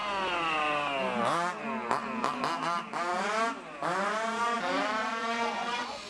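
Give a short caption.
Radio-controlled model car engine revving, its pitch sweeping up and falling back several times as the car drives fast around the track.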